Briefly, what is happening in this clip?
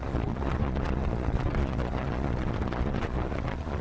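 Suzuki GSX-R1000R's inline-four engine running steadily while the bike is ridden, under heavy wind noise on the microphone.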